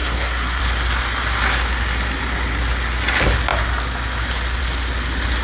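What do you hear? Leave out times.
Chicken and vegetable filling sizzling faintly in a stainless sauté pan as it is stirred with a silicone spatula.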